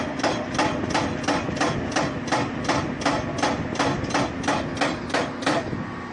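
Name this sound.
hydraulic breaker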